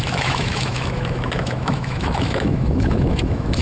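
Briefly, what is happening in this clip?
Wind buffeting the microphone and water lapping, with a speckled trout splashing at the surface beside a plastic kayak and scattered clicks and knocks of handling.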